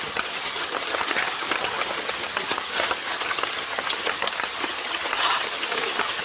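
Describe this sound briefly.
Close-up eating sounds: chewing and wet mouth clicks as fish and turtle meat are eaten by hand, heard as many irregular sharp clicks over a soft hiss.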